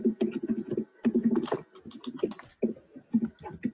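Typing on a computer keyboard: a quick, irregular run of key clicks with short pauses.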